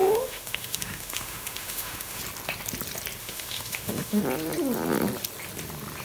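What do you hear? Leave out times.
Domestic cat making low, wavering, drawn-out calls, about five in all.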